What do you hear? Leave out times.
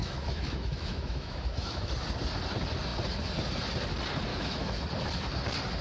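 Freight train of rail tank wagons rolling past at close range: a steady rumble of steel wheels on the rails, with repeated clicks as the wheels cross rail joints.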